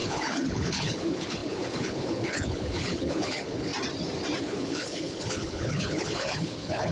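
Passenger train running across a steel truss bridge: wheels and coaches rumbling on the rails with irregular clattering knocks, about one a second.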